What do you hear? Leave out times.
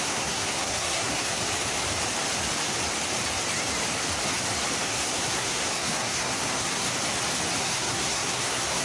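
Shallow, boulder-strewn mountain river rushing through rapids, a steady noise of white water.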